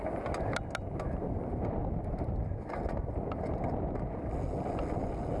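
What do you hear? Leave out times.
Mountain bike rolling along a dirt forest trail: a steady rumble of knobbly tyres on the ground and a rattling bike, with occasional sharp knocks over bumps, picked up by a camera mounted on the bike.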